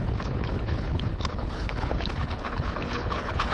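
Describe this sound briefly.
Wind buffeting the microphone as a steady low rumble, with scattered light clicks and scrapes throughout.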